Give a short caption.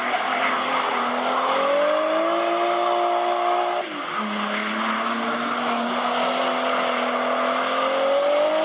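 Nissan S13-chassis drift car held at high revs through a long drift, its rear tyres screeching and smoking.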